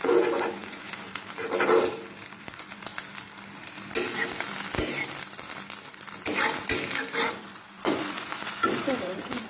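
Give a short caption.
Egg frying in ghee in a metal karai, sizzling steadily, with a metal spatula scraping and knocking against the pan several times as it is turned and pressed.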